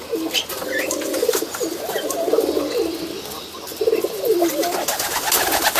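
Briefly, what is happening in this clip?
Domestic pigeons cooing over and over in low, rising-and-falling calls.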